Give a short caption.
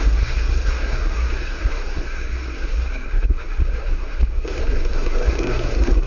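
Go-kart engine accelerating.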